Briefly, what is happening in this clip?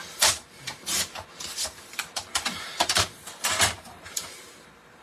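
Clicks and light clatter of a paper trimmer's blade carriage and cardstock pieces being handled and laid down on the trimmer.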